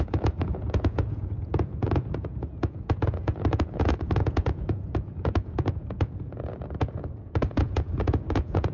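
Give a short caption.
Fireworks display at full barrage: many sharp cracks and bangs in quick succession over a deep booming rumble.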